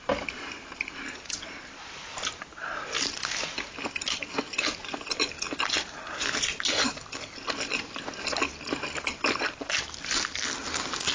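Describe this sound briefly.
A man biting into and chewing a Hungarian sausage and rice, with many short, irregular mouth clicks and a few louder bites.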